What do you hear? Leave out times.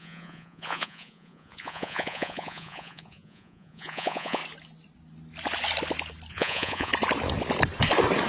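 Water splashing and sloshing in irregular bursts as a hooked fish thrashes at the surface against a bent rod.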